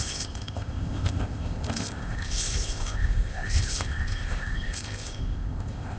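Spinning fishing reel being cranked in quick spurts with a whirring, clicking sound while a hooked walleye is reeled in, over a low rumble.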